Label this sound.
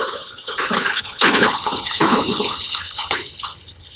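falling stones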